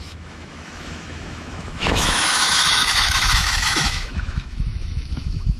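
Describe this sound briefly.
Handling noise on a body-worn camera: scattered clicks and knocks from the fishing rod and gear.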